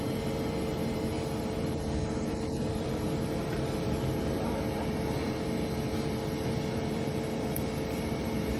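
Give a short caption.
A steady, unchanging mechanical drone with a low hum tone running through it.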